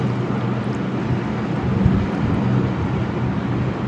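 Steady background hum and hiss, unchanging throughout, with a low drone underneath.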